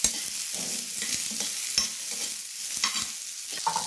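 Eggplant pieces sautéing in hot oil in a pan: a steady sizzle, with a metal ladle stirring them and knocking against the pan now and then.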